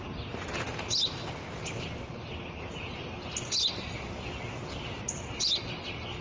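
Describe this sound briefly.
Sparrow chirping.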